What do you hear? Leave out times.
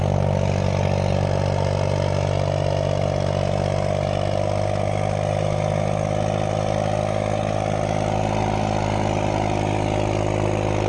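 Farmtrac 60 tractor's three-cylinder diesel engine running hard under heavy load as it drags a harrow through soft tilled soil, a steady, unbroken drone.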